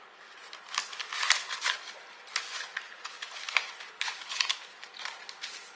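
Paper banknotes and cash envelopes being handled: irregular crisp rustles and crinkles as bills are shuffled through and slid in and out of envelopes.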